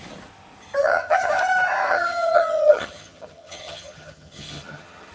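A rooster crowing once: a single cock-a-doodle-doo about two seconds long, starting about half a second in and dropping in pitch at the end.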